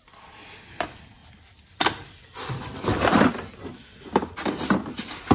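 Handling noise from a cardboard box of tools: a sharp knock about one and a half seconds in, then a second or so of scraping and rustling as a plastic tool case is lifted out against the other tools, and a few light clicks and knocks near the end.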